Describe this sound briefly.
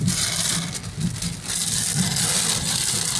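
Heavy rain pelting the roof and windshield of a moving car, heard from inside the cabin over a steady drone of engine and tyres on the wet road.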